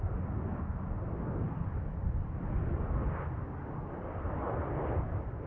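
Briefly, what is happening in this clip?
Jet engines of a Boeing 737-800 airliner on final approach to landing: continuous engine noise that swells and fades unevenly.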